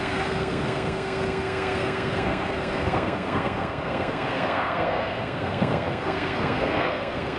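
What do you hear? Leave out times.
Airbus A320-232's twin IAE V2500 turbofan engines running as the jet lands and rolls out along the runway: a steady jet rush with a held whine.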